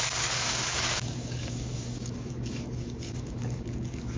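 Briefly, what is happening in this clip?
A run of sharp clicks and taps.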